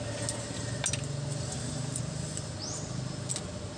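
A vehicle engine idling steadily, with a few light metallic clicks from a steel feeler gauge's blades being handled over the rocker arms.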